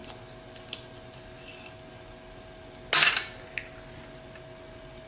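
Small metal parts of a Ford alternator handled on a steel workbench: light metallic clicks, then one louder clatter about three seconds in as the part is set down on the steel.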